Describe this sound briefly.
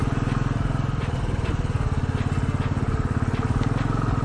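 Royal Enfield Classic's single-cylinder engine thumping along at low speed over a rough, stony track, with frequent light clicks and knocks from the bike jolting over the stones.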